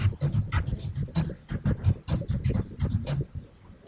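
Computer keyboard typing: quick, irregular keystrokes, about five a second, easing off near the end.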